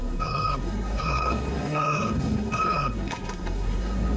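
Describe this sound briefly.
Motorhome engine running hard and rising and falling as the vehicle tries to reverse out of deep mud, its drive wheels bogged in soft ground.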